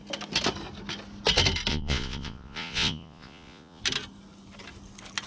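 Knocks, rattles and scrapes of a landing net being picked up and handled against the boat, loudest about one and a half seconds in, with a steady low hum underneath.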